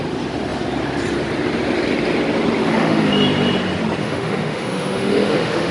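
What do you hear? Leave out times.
Road traffic passing close by, a steady hum of engines and tyres that grows gradually louder.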